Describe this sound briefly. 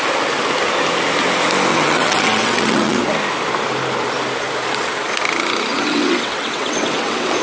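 GE C30-7A diesel-electric locomotive moving at low speed over curved track and switches: its diesel engine running steadily.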